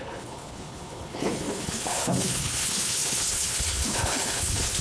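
Country-style pork ribs sizzling on a hot gas grill's grate. The sizzle swells about one and a half seconds in as the grill lies open, with a few knocks of metal on the grill along the way.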